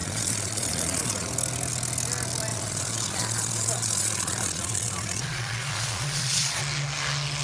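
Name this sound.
propeller aircraft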